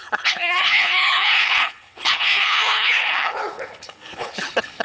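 French bulldog hanging from a rope with the rope gripped in its jaws, giving two long, high-pitched, wavering whine-growls. They are followed by a string of short clicks and knocks.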